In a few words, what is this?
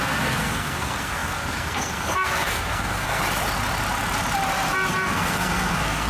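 truck engine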